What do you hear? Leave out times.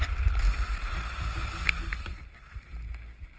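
Racing skis carving a giant slalom course on firm snow, with wind rushing on the microphone.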